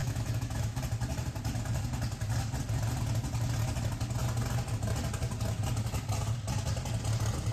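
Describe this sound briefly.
Car engine, built by 3vPerformance, running.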